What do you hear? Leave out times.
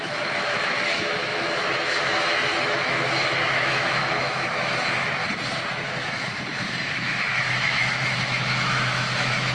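ATR 72-600 with two Pratt & Whitney PW127M turboprops running on the runway: a loud, steady propeller drone made of many layered tones.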